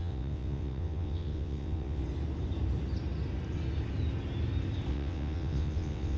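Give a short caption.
Express train approaching from far off, a low steady rumble, with birds chirping now and then.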